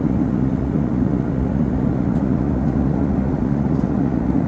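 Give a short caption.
Steady cabin noise of a Boeing 737 airliner in cruise: the low, even drone of the jet engines and air rushing past the fuselage, heard from a window seat inside the cabin.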